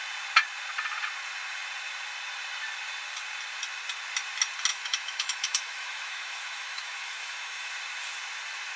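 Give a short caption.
Frog stir-fry with glass noodles sizzling in a wok: a steady hiss with scattered pops.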